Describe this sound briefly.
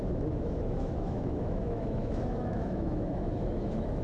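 Indistinct voices over a loud, steady low rumble.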